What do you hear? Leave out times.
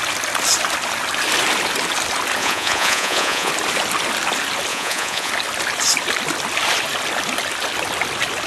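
A dense shoal of tilapia thrashing at the water surface as they feed, a steady churning splash with a few sharper splashes standing out.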